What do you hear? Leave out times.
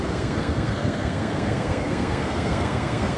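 Sea surf breaking on a sandy beach: a steady rushing noise, with a low uneven rumble of wind on the microphone.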